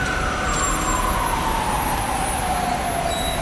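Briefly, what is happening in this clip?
Emergency-vehicle siren in a slow wail.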